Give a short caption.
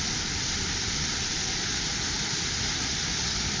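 Shallow forest stream rushing over stones, a steady hiss of flowing water.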